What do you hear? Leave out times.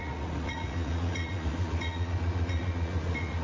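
CSX diesel freight locomotive approaching slowly, its engine rumble growing louder.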